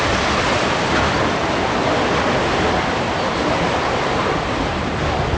Koto island, Taitung County - Clipping block
On the bank, Tide and Wave
Zoom H2n MS+XY
29 October 2014, 15:53